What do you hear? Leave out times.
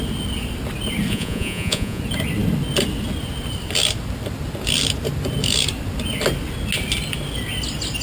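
Small metal clicks and clinks of hand tools working at a BMW R1200R's front brake caliper during a brake pad change.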